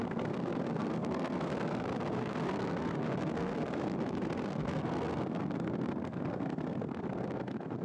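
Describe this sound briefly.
Wind rushing past the open window of a moving car and buffeting the microphone, over the car's road noise: a loud, steady rush of noise.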